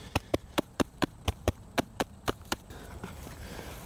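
A hand slapping the bottom of an upturned plastic five-gallon bucket, about eleven sharp knocks at roughly four a second, knocking the soil and potatoes loose so the bucket can be lifted off. The knocks stop a little before three seconds in.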